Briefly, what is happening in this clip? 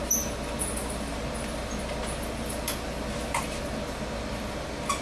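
A few light clicks and small knocks from handling a coaxial jumper cable and its connector while it is swapped.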